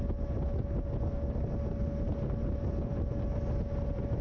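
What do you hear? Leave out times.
Freight train running steadily at speed: a constant rumble with a steady, unchanging whine, and wind buffeting the microphone.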